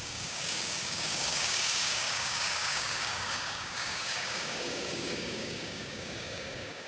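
Jet aircraft engine noise, building over the first two seconds and then holding steady and loud.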